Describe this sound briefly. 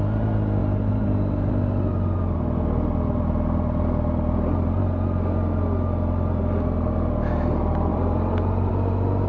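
Motorcycle engine running steadily at low revs as the bike is ridden off at low speed.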